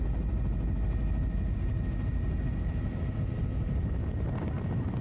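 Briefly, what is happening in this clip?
Helicopter engine and rotor noise heard from inside the cabin, loud and steady, with a constant high whine over the rumble, during a low take-off run over grass and climb-out.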